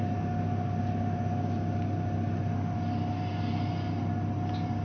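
Steady low machine hum with a thin constant whine above it, unchanging throughout.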